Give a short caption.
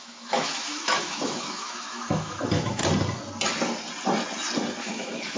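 Beef liver pieces going into a hot kadai of fried tomato-onion masala and sizzling, while a steel spatula stirs them with repeated sharp clicks and scrapes against the metal pan.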